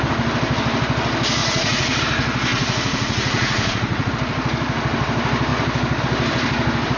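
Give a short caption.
Homemade circular saw running steadily under its engine drive, its blade cutting through firewood logs several times.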